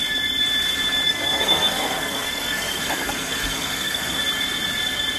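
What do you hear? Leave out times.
Water splashing and sloshing as a swimmer moves through the pool right at the microphone, over a steady high-pitched whine that runs throughout.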